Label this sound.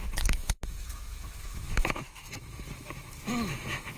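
knock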